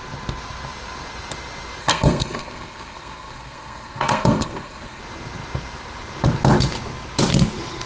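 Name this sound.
file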